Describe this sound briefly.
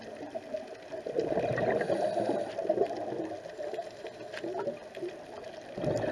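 Scuba divers breathing through their regulators underwater.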